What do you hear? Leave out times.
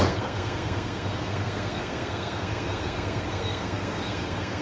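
Steady low hum inside a Sentosa Express monorail car standing at a station.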